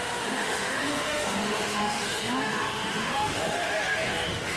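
Several 1/5-scale gas RC trucks' small two-stroke engines running together, their overlapping pitches rising and falling as they rev and ease off.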